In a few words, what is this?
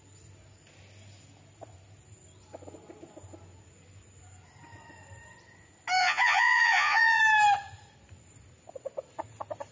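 rooster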